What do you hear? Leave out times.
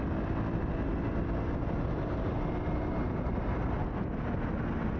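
Aveta Ranger 110 motorcycle's small single-cylinder engine running on the move, its pitch rising and falling several times as the bike speeds up and eases off, under a steady rush of wind on the helmet-mounted camera.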